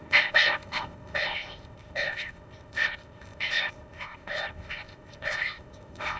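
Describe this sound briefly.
A flock of taiga bean geese honking in flight.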